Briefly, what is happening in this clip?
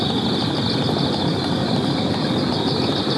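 Steady outdoor night ambience: a constant high-pitched drone over an even low rumbling hum.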